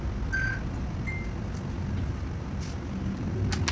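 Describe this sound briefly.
A steady low rumble of background noise.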